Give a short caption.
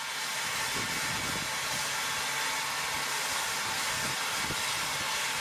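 Steady hiss of steam escaping from an SECR H-class 0-4-4 tank locomotive standing in steam.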